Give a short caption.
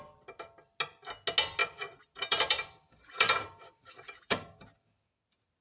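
A steel pry bar levered against a Toyota Sienna's front lower control arm and ball joint, checking the joint for play. Irregular scraping and clicking of metal on metal comes in several spells, with short pauses between them.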